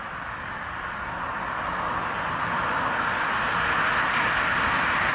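A car approaching along a main road, its tyre and engine noise a steady rush that grows steadily louder, peaking about four and a half seconds in.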